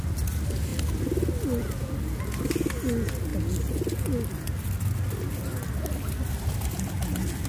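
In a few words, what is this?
pigeon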